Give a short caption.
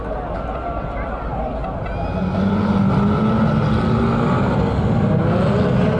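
Engines of a pack of banger-racing vans running together.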